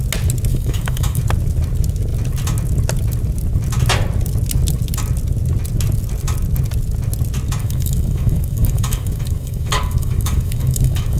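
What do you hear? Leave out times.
Fire burning in a fireplace: a steady low rumble of flames with irregular crackles and pops, a couple of them sharper and louder.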